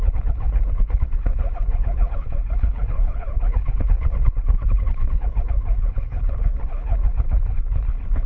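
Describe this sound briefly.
Radio-controlled scale trail truck driving over rough dirt, heard from a camera mounted on the truck: its motor and gears whine steadily over a low rumble of the chassis jolting across the ground.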